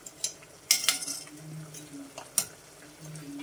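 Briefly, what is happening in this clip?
Metal kitchen tongs stirring chicken pieces in a metal cooking pot, clinking and scraping against the pot. A few sharp clicks come through.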